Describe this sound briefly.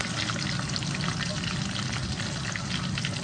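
Whole sea fish frying in hot soybean oil in an aluminium wok: a steady, dense sizzle with many small crackles and pops.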